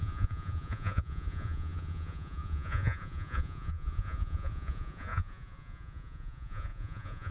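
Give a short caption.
Motorcycle engine running with wind rumbling on the microphone as the bike rides along, with scattered clicks and rattles.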